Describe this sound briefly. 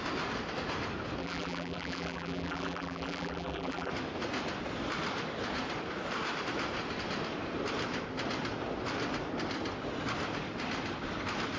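Double-stack intermodal well cars rolling past on steel wheels, clickety-clack over the rail joints with a steady rumble and rattle.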